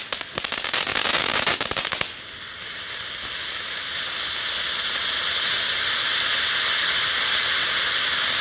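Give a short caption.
Weco Ocean of Lights firework fountain spraying sparks with a steady hiss.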